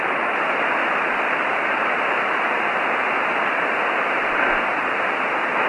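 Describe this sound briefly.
Radio receiver hiss from a ham transceiver tuned to the HuskySat-1 satellite's downlink, cut off above about 3 kHz.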